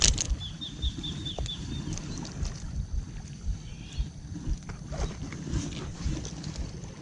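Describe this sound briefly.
Wind and handling noise on a body-worn camera's microphone, a continuous low rumble with scattered knocks and rustles.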